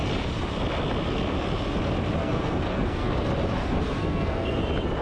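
Wind buffeting the microphone on a moving KTM Duke 250 motorcycle, a steady rushing noise with the bike's single-cylinder engine running beneath it.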